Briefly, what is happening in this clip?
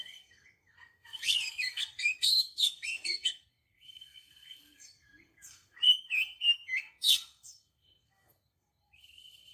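Oriental magpie-robin singing: short bursts of varied, quick whistles and chatters, several drawn-out harsh buzzy notes between them, and brief pauses between phrases.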